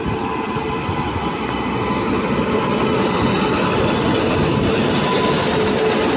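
A WAP-7 electric locomotive hauling a passenger train runs past close by, with a rumble of wheels on rail and a steady hum, growing louder as the locomotive and first coaches go by.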